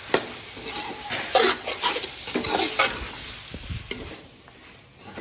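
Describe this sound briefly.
Steel spatula stirring and scraping around a large aluminium pot, mixing chopped green chillies and coriander into a potato curry, with irregular knocks of metal on metal.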